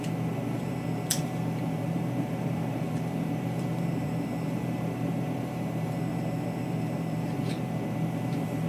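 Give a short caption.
A steady low machine hum with a faint high tone over it, like a fan or appliance running in a small room. A few faint clicks stand out here and there, as small scissors snip through the leathery shell of a ball python egg.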